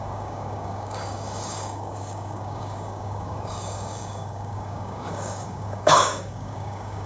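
A person coughs once, short and sharp, about five and a half seconds in, the loudest sound here. Before it come a few softer breathy noises, over a steady low background rumble.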